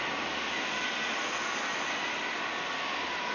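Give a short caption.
Road traffic driving past: a steady rush of car and van engines and tyres.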